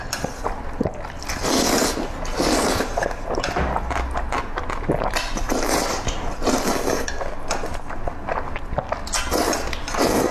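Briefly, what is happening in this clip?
Close-miked slurping and chewing of noodles: about a dozen long slurps, with chopsticks clicking and scraping against a metal pan.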